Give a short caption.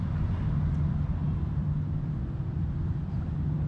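Steady low rumble of road traffic with a constant low hum.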